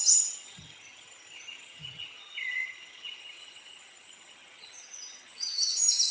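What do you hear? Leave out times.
Songbirds singing.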